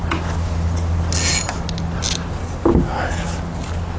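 Handling noise on a plastic sit-on-top kayak: a few light clicks and a brief scrape, then a louder knock about three seconds in, over a steady low hum.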